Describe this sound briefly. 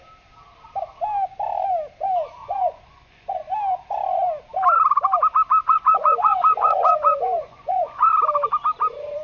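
Several doves cooing together: spotted dove (tekukur), zebra dove (perkutut) and local puter dove.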